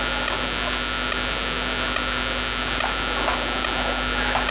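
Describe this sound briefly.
Steady, quiet electrical hum.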